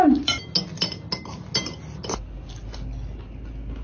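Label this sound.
spoon on plate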